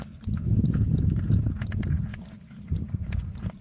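The live catch of eels, snakes and crabs moving in a metal bucket, giving scattered light clicks and scrapes over a low rumble that is strongest in the first half.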